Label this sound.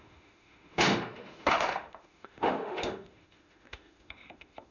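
power drill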